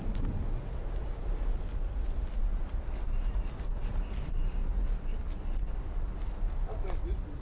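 Wind buffeting the microphone with a steady low rumble, over short high chirps that repeat irregularly throughout.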